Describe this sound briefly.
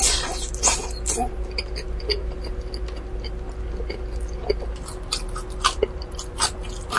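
Close-miked eating of roast chicken off the bone: wet mouth clicks and smacks of biting and chewing, with a few longer slurping bursts, over a faint steady hum.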